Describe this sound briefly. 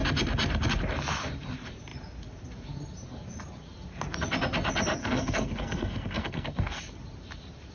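A coin scraping the scratch-off coating from a lottery ticket in faint bouts of quick back-and-forth strokes, stopping briefly a few times.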